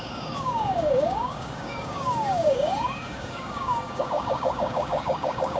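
Ambulance siren heard from inside the cab while responding. It runs a slow wail that rises quickly and falls slowly, about every second and a half, then switches about four seconds in to a rapid yelp of roughly eight cycles a second. Road and engine rumble runs low underneath.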